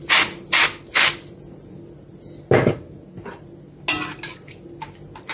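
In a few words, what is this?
salt grinder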